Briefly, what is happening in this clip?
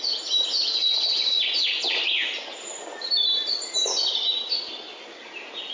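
Songbirds chirping.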